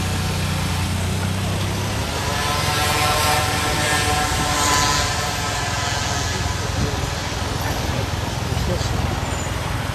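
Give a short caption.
Steady low rumble of city road traffic, cars and trams.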